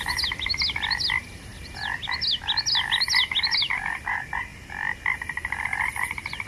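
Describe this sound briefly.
A chorus of frogs calling: dense, rapidly repeated pulsed calls throughout, with short bursts of higher chirps joining in several times.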